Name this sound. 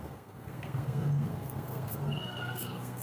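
baby monkey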